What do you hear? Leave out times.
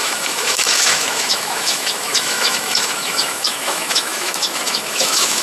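Alagaw leaves rustling and crackling as a hand handles a leafy branch.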